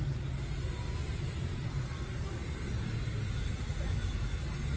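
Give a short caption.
Steady low rumble of street traffic passing along the road.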